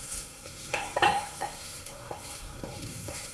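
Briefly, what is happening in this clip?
A spatula scrapes and knocks against an Amway Queen stainless steel sauté pan as fried paneer is scraped out of it, giving several sharp clicks, a few of them ringing briefly. The leftover hot oil still sizzles faintly.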